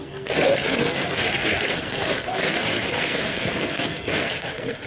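A sharp knock, then continuous rustling and rubbing close to the microphone: the phone being handled.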